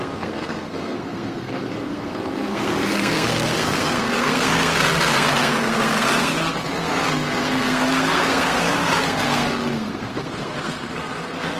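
A pack of BriSCA stock cars racing on a shale oval, several engines running together with their pitch rising and falling as the cars accelerate and lift off through the turns.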